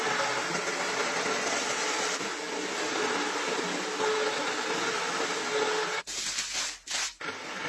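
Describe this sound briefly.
Rotary floor scrubber running, its spinning brush scrubbing a shaggy rug through soapy foam: a steady motor hum with a swishing wash, broken by a few abrupt cuts.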